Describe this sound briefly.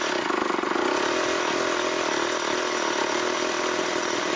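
Steady hiss.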